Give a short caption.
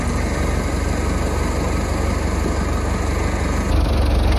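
Massey Ferguson MF 30/MF 34 tractor engine running steadily while its front loader forks lift and carry logs.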